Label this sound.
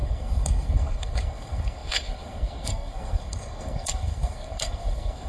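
hoe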